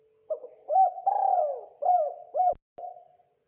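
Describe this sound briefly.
Spotted dove cooing.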